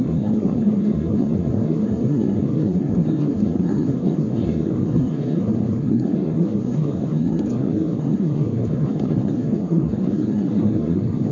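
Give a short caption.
Steady, loud cabin rumble of an Airbus A320 on its takeoff run, heard beside the wing: the jet engines at high thrust mixed with the wheels rolling on the runway.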